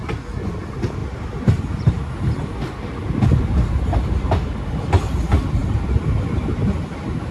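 Train running on the rails: a steady low rumble with irregular clacks of the wheels over rail joints, growing louder about halfway through.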